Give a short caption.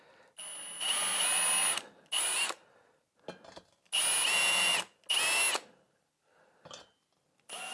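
Cordless drill run in about eight short bursts, several in pairs.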